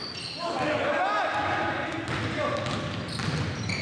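A basketball being dribbled on a hardwood gym floor while players call out to each other, the sounds echoing in a large gym.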